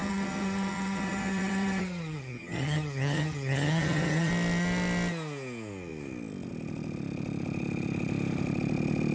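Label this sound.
brush cutter engine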